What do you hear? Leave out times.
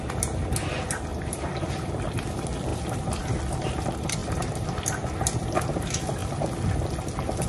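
A spoon stirring a thick peanut butter dipping sauce in a bowl as water is mixed in. It goes quietly, with scattered light clicks of the spoon against the bowl, over a faint steady hum.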